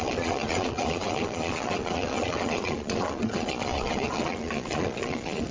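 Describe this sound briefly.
Steel ladle scraping rapidly and continuously against a wide iron frying pan as sliced onions and green chillies are stir-fried, a harsh rasping scrape.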